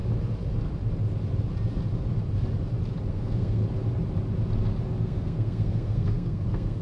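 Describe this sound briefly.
Steady low rumble of a car driving on a snow-covered road, heard from inside the cabin: engine and tyre drone.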